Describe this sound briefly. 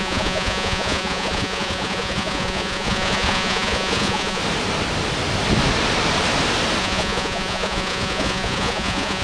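The Ézaro waterfall on the Xallas river, a 40 m drop over granite into a pool, rushing steadily.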